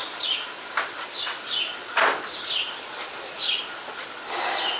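A bird chirping over and over, faintly: pairs of short falling chirps about once a second. A sharp click about two seconds in.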